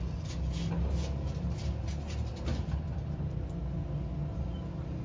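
A steady low rumble, with a run of light ticks over the first three seconds.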